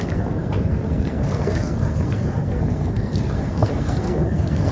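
Wind rumbling on the microphone: a steady low buffeting with no pitched engine note. There is a light click just after the start.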